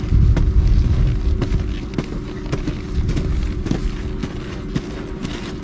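Irregular crunching and scraping of hard-packed snow under a rider moving slowly across flat ground, with a low wind rumble on the microphone.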